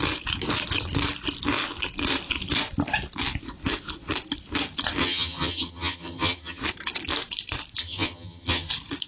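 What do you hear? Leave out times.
Close-miked eating of spicy black bean instant noodles.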